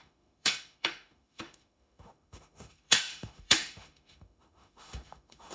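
Steel shelving beam being fitted to a slotted steel post: a series of sharp metal clicks and clanks as the beam's end studs are pushed into the post's keyhole holes and slid down to seat, the loudest pair about halfway through.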